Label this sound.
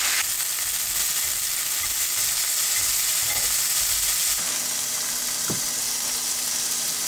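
frying food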